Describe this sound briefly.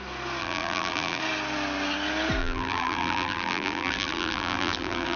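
Car drifting in tight circles: the tyres squeal and skid continuously and the engine revs with its pitch rising and falling.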